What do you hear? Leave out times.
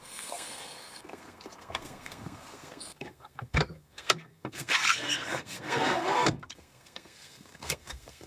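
Clicks, knocks and rubbing from plastic water tanks being handled, wiped and slid into a cabinet.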